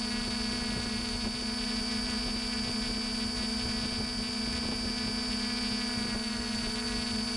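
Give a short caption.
Quadcopter drone's motors and propellers running in flight, heard from the drone's own onboard camera.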